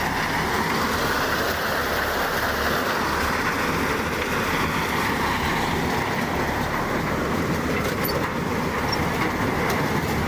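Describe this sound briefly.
Tractor-driven thresher running steadily, with the tractor's engine under it: a continuous dense mechanical rattle as crop is fed through and straw is blown out.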